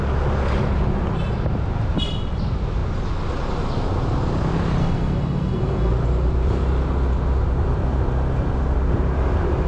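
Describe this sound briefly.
Motorcycle engine running steadily while riding through town traffic, with road noise.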